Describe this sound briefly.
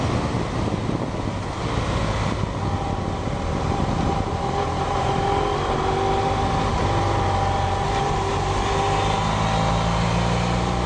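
BMW GS motorcycle's twin-cylinder engine running at road speed, its pitch rising and falling a few times with throttle and gear changes, under a steady rush of wind noise on the bike-mounted microphone.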